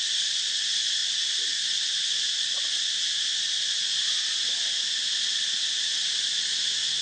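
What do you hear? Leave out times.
A steady insect chorus: a loud, high-pitched drone that holds unchanged throughout, with no rhythm or breaks.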